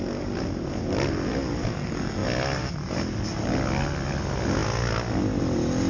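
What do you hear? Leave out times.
Motocross bike engine heard from the rider's helmet camera, revving up and down through the gears with its pitch rising and falling again and again, over a constant rush of noise and other dirt bikes.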